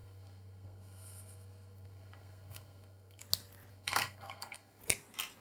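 Felt-tip pens handled at a desk. A faint scratch of the pen on paper early on, then a sharp plastic click about three and a half seconds in and a cluster of clicks and rattles over the last two seconds as one pen is put down and another picked up. A steady low hum underneath.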